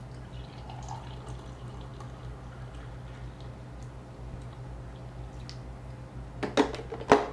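Hot coffee poured from a glass coffee-maker carafe into a travel mug, a faint trickle of liquid as the mug overflows and coffee splashes onto the table. Near the end come a few sharp knocks as the carafe is set back onto the coffee maker.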